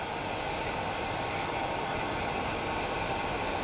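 Hairdryer blowing steadily for about four seconds, then cut off, blowing back the partridge hackle fibres on a freshly tied fly.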